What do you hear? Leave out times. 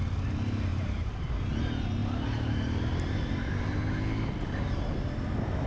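Steady, loud wind rumble on the microphone of a motorbike moving at speed, over scooter engine and road-traffic noise.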